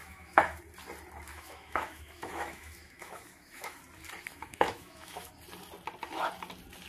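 Spatula stirring and pressing spiced mashed potato in a nonstick frying pan, with irregular scrapes and knocks against the pan. The sharpest knocks come about half a second in and about four and a half seconds in.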